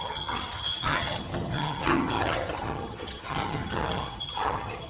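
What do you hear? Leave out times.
Two large dogs playing rough over a silicone suction-cup toy on a tile floor: claws clicking and scrabbling on the hard tiles in irregular taps and scuffles, with the toy knocking about.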